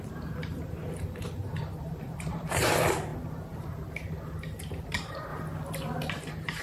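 A person eating noodle soup: one loud, half-second slurp of thukpa noodles about two and a half seconds in, with wet chewing and small clicks and smacks around it.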